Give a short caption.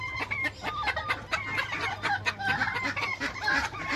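A mixed flock of chickens and turkeys calling at once: constant clucking and squawking, with roosters crowing.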